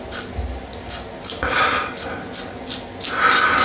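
Rex Supply Ambassador double-edge safety razor with a Wizamet blade cutting stubble through lather on the upper lip: a quick series of short, faint scraping strokes.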